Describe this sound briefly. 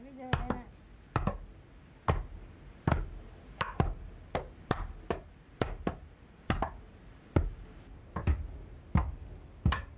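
Chopping.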